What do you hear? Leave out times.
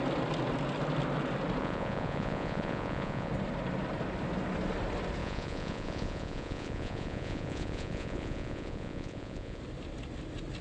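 Automatic car wash heard from inside the car: a heavy low rumbling churn of brushes and water working over the body and windshield.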